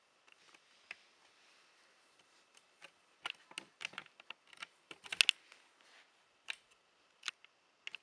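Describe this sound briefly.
Irregular light clicks and taps from handling a handheld camera.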